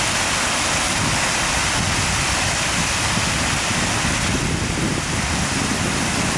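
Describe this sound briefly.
Small whitecapped waves breaking on the Lake Ontario shore: a steady wash of surf with a low rumble that comes and goes.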